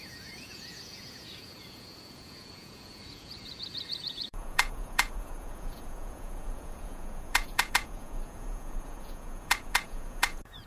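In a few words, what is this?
birds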